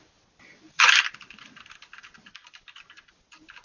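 Computer keyboard typing: a quick run of faint key clicks. A brief rush of noise comes about a second in.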